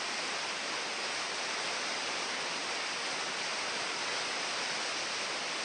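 Whitewater rushing steadily through a river hole, a loud, even roar of foaming water.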